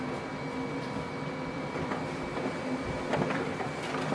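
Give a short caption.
Brother HL-L2370DW compact laser printer printing a three-page job: a steady mechanical whir with a high whine and scattered clicks of paper feeding.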